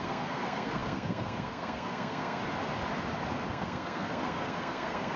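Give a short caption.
Steady rushing of fast-flowing stream water, an even unbroken noise.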